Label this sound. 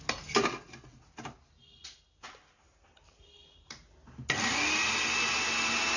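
spice grinder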